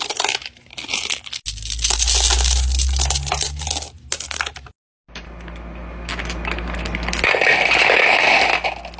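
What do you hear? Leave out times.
Small tumbled stones and crystal chips being stirred and poured by hand, rattling and clinking against each other in a run of separate bursts.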